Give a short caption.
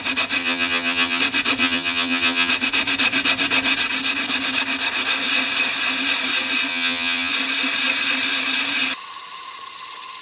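The gasket face of a 1968 Homelite XP1020 chainsaw's cast gas tank is rubbed back and forth by hand on sandpaper laid on a flat board, lapping the surface flat so it will seal.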